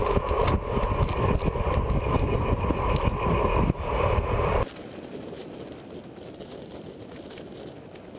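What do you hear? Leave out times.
Loud rush of wind buffeting the microphone of a camera on a road racing bicycle descending at high speed, mixed with road noise from the bike.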